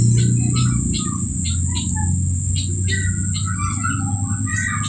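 Small birds chirping repeatedly over a low steady hum, with a few sharp clicks near the end.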